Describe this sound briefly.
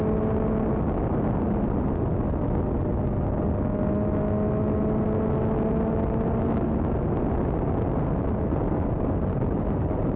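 Motorcycle engine running at highway cruising speed under heavy wind and road rush.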